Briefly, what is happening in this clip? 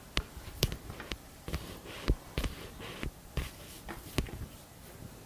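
Light clicks and knocks of a stainless steel rolling pin and other tools being handled on a silicone work mat.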